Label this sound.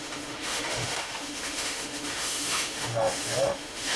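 rubbing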